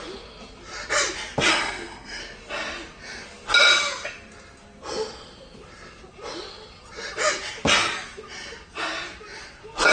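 Heavy, rapid breathing of a tired kettlebell lifter resting with two 22 kg kettlebells in the rack position during a jerk set. Two sharp, loud efforts, about three and a half seconds in and near the end, come with the bells clanking and briefly ringing as he jerks them overhead.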